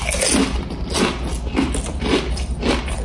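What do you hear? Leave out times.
A person biting into and chewing a mouthful of kettle-cooked potato chips topped with a pickled pig lip.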